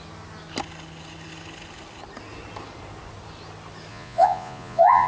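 Lar gibbon singing: after a quiet stretch, a run of three rising whooping hoots begins about four seconds in, each about half a second after the last and louder than the one before.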